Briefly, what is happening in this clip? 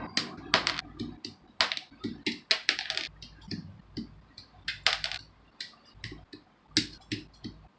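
Hobby side cutters snipping parts off the grey plastic runners of a Master Grade 1/100 Crossbone Gundam X2 model kit: many sharp, irregular clicks and snaps.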